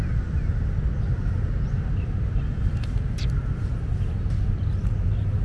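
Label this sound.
ambient noise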